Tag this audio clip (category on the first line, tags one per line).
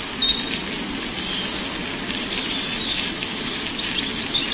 Soundscapes > Nature
natural-soundscape
artistic-intervention
field-recording
data-to-sound